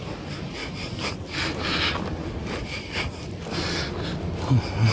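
Rhythmic scuffing and rubbing of someone walking with a handheld camera, about two strokes a second: footsteps on pavement and clothing brushing the microphone. A couple of short low thumps near the end.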